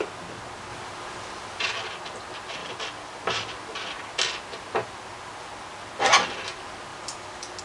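Hands handling small screws and fridge-handle hardware on a tabletop: a string of short clicks and taps, with a louder brief scrape about six seconds in. No drill is running.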